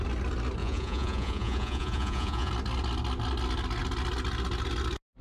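Sixth-generation Chevrolet Camaro engine running at a steady, low exhaust rumble as the car rolls slowly past, with no revving. The sound drops out abruptly for a moment near the end.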